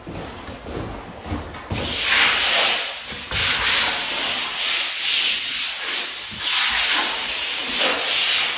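A hand rubbing over a skim-coated drywall wall in repeated dry swishes, feeling for ridges or bumps in the joint compound. The strokes start about one and a half seconds in.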